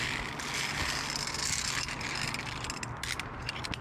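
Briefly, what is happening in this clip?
Metal via ferrata carabiners clicking and scraping on the steel safety cable, with repeated short clicks throughout and bursts of leaves and branches brushing past.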